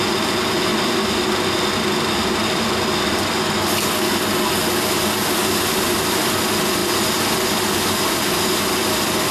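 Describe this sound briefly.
Battered food frying in a chip-shop range's deep-fat fryer, the oil sizzling and bubbling over the steady hum of the range's extraction fan.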